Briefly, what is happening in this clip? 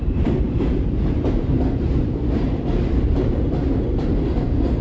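A New York City Subway R142 train arriving on an elevated line.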